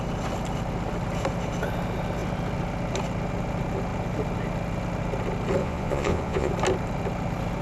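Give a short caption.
An engine running steadily at idle, a constant low hum.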